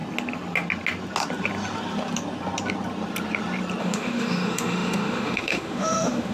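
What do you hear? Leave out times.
Hollow dried-clay ball being bitten and chewed close to the mouth, making irregular sharp crunches and cracks of clay breaking between the teeth.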